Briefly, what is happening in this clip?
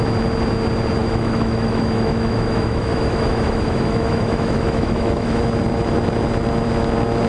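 Multiplex Cularis RC motor glider's electric motor and propeller running steadily, heard from on board, with a thin high whine above the hum and wind rushing past.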